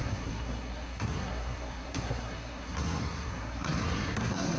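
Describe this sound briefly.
A basketball being dribbled on a court.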